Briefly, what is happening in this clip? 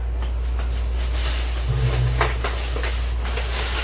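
Groceries being handled on a stone counter: plastic packaging rustling.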